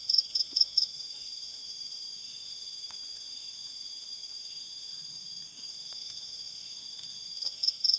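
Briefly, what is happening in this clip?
Night insect chorus.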